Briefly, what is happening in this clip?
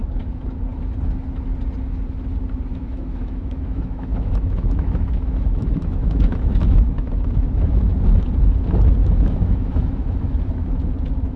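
Cab interior of a 1992 Toyota Land Cruiser 80 series driving on a wet dirt road.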